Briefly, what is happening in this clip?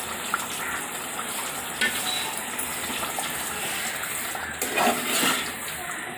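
Chicken gizzards and livers sizzling in masala gravy in a metal pot as a metal spoon stirs them, with a few sharp clinks of the spoon against the pot.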